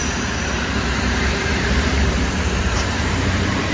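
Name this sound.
train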